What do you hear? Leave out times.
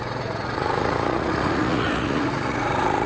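Motorstar motorcycle engine running steadily while being ridden along a road, with a broad rush of road and wind noise over it.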